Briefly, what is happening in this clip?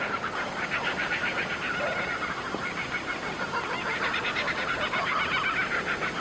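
Wild birds calling outdoors.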